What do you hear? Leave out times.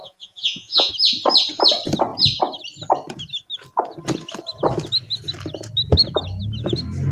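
Newly hatched native country chicks (naatu kozhi) peeping in quick high runs that come in louder bursts, with the mother hen clucking among them.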